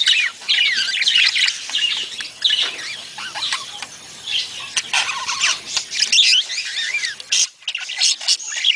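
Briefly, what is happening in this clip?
A flock of budgerigars chattering, with many quick overlapping chirps and squawks.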